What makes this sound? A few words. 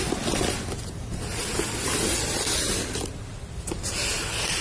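paper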